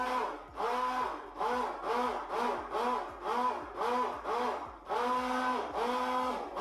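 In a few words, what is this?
stick blender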